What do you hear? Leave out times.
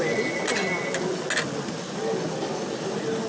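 Background chatter of a busy restaurant dining room, with three sharp clinks of tableware.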